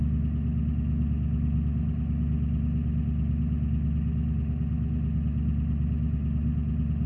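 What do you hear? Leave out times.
Ford E350 van's 7.3 Power Stroke turbodiesel V8, fitted with dual 5-inch exhaust, idling steadily with a deep, even tone and no revving.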